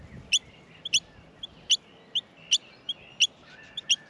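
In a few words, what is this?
baby bird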